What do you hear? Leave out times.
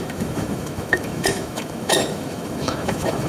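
Scattered light metallic clicks and taps, three of them sharper than the rest, as a new cylinder is worked down over the piston, rings and cam chain onto the engine of a 2009 Yamaha YFZ450R during a top-end rebuild.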